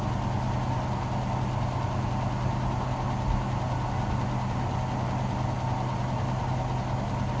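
Hotpoint WMFUG 942 front-loading washing machine in an intermediate spin, its drum turning at a constant speed with a steady motor hum and whirr.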